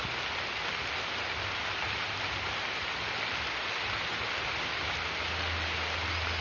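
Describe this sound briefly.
Steady rain falling, a dense even hiss that grows gradually heavier, with a low rumble coming and going underneath.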